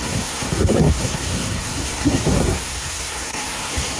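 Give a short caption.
Fountain water splashing from jets and cascading over a stone ledge into the basin: a steady rushing.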